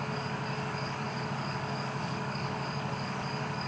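A cricket chirping steadily, about three even chirps a second, over a steady low hum.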